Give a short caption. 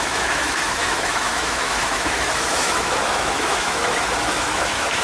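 Steady rain falling, an even hiss with no let-up.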